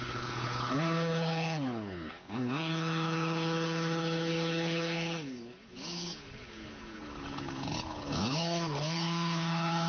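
Mini dirt bike engine revving high and steady, its pitch dropping sharply and climbing straight back three times as the rider comes off and back on the throttle.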